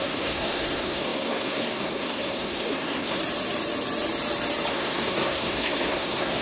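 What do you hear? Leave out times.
Bathtub faucet running steadily, water pouring from the spout into the tub as long hair is rinsed under it.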